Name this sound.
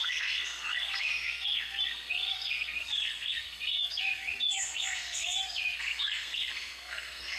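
birds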